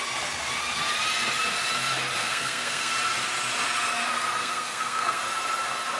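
Tri-ang Blue Pullman model train running on its track, its old electric motor giving a steady high whine that wavers slightly in pitch over a rushing noise; the whine is normal for this old Tri-ang set.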